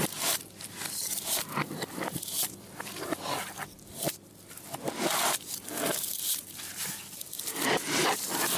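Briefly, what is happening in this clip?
Hands squishing and scraping a sticky mixture of chicken, butter and egg around a bowl, in irregular strokes, with the sound played backwards.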